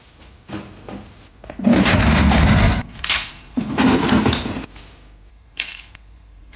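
Peanuts being handled and poured into a plastic basket: several short bursts of rattling and rustling, the loudest about two seconds in, and a sharp click near the end.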